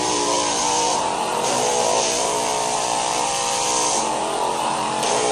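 Handheld percussion massage gun buzzing steadily while pressed against a person's back, its tone shifting slightly a few times as it is moved.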